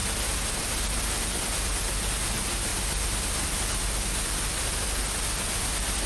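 Steady hiss of television static, even and unchanging.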